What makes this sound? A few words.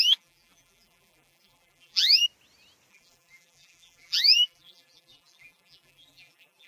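blackbird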